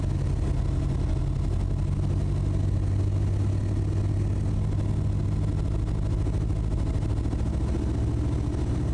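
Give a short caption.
Van's RV-7A's piston engine and propeller running steadily, heard inside the cockpit on approach to landing. The low engine note shifts slightly a couple of times.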